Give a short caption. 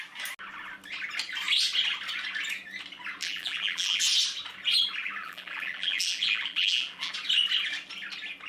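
Budgerigars chattering, a dense run of quick chirps and squawks.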